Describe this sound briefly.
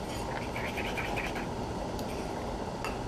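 A spoon stirring a thick crème fraîche and horseradish mix in a small ceramic bowl: soft scraping.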